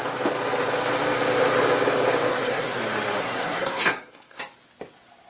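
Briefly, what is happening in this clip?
Milling machine running with a 1/2-inch end mill cutting into a metal part to bore out a hole.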